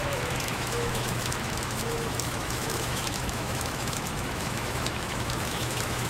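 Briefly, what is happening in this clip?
Steady rain falling on a flooded paved surface, the drops splashing into a thin sheet of standing water, with a steady low hum underneath.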